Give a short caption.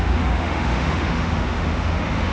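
Busy city street traffic: buses and cars running past with a continuous low rumble under a steady wash of road noise.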